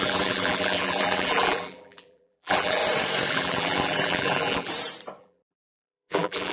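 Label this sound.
impact driver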